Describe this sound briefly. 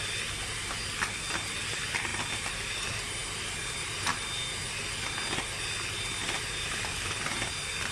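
Electric hand mixer running steadily, its wire beaters whisking a runny ice cream base in a plastic bowl, with a few light clicks scattered through.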